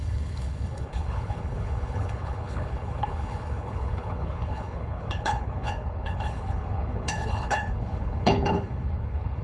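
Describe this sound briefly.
Egg and tomato frying in a nonstick pan, stirred and scraped with a wooden spatula, with a faint sizzle.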